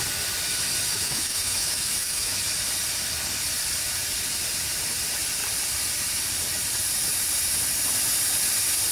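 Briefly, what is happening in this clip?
Strasburg Rail Road No. 90, a 2-10-0 steam locomotive, hissing steadily while it stands coupled to its freight cars.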